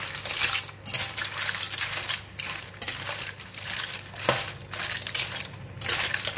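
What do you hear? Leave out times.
Metal spatula stirring clams in a stainless steel wok: the shells clatter and the turner scrapes the pan in quick, uneven strokes.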